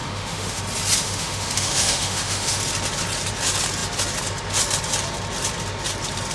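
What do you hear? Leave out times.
Aluminium foil crinkling as it is pressed and crumpled around the rim of a biryani pot to seal it for slow cooking on a low flame.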